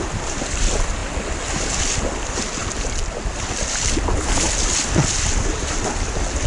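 Wading through a shallow, rocky river: splashes about once a second over the steady rush of the water, with wind rumbling on the microphone.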